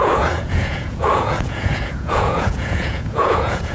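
A man's hard, short breaths, four of them about a second apart, from the exertion of repeated jump squats.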